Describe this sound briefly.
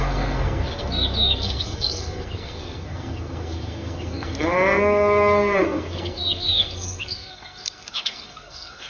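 Small birds chirping throughout.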